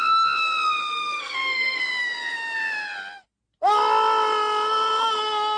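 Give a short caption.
Worldwide co Halloween sound machine playing one of its recorded spooky effects: two long, high, scream-like cries, the first slowly falling in pitch.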